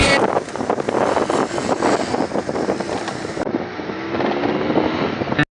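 Motorcycle on the road with wind buffeting the microphone; after a cut partway through, the engine note rises as the bike accelerates.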